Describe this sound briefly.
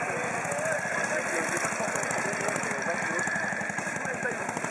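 AJS 350 trials motorcycle's single-cylinder four-stroke engine running as it is ridden through an observed trials section, with people talking over it.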